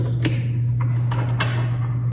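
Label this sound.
sewing machine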